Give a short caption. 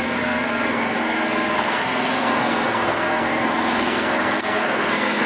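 A small engine or motor running steadily.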